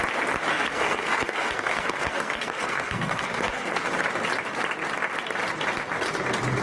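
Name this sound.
applause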